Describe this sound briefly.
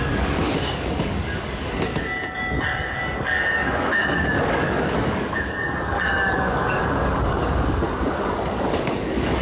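An Amtrak Hiawatha passenger train, with Siemens Charger diesel-electric locomotives at each end, passing at speed close by: a steady rush of wheels clattering over the rail joints, with some wheel squeal.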